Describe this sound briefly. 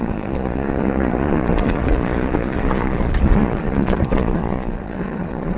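Mountain bike riding dirt singletrack: tyres rolling over the trail with wind noise on the microphone and frequent knocks and rattles from the bike over bumps.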